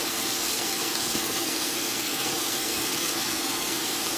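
The Cajun trinity of chopped onion, celery and bell pepper sizzling steadily in butter and oil in a pot on medium-high heat.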